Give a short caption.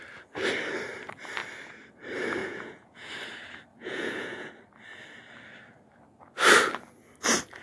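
Heavy breathing of a hiker walking uphill.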